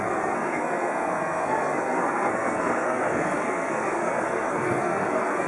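Boeing 747 on final approach, its four turbofan engines giving a steady, even rushing noise that starts just as the picture opens.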